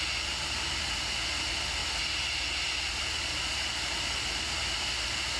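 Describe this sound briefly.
Aircraft in level flight: a steady, unbroken engine and wind noise with a strong high hum.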